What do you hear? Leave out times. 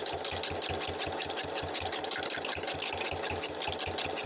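Domestic sewing machine stitching steadily, free-motion quilting through layered fabric, its needle making a rapid, even run of strokes.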